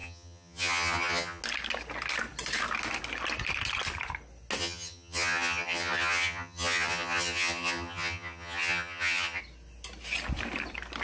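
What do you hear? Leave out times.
Repeated clattering and knocking, like hard shells or utensils against a pot.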